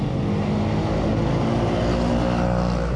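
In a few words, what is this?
road traffic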